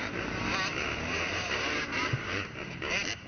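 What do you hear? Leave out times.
Dirt-bike engines revving hard, the rider's own bike loudest, its pitch climbing and dropping again and again through the gears, heard from a helmet camera.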